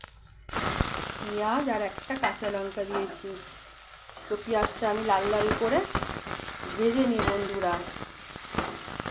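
Sliced onions sizzling in hot oil in a steel wok, with sharp clicks of a spatula against the pan as they are stirred. The sizzle starts suddenly about half a second in.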